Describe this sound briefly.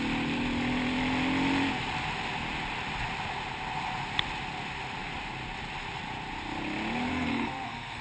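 KTM 525 EXC enduro motorcycle's four-stroke single-cylinder engine, riding off-road, its revs rising and falling again and again as the throttle is opened and closed. It is heard from a helmet-mounted camera over a steady rush of wind, with a couple of sharp knocks.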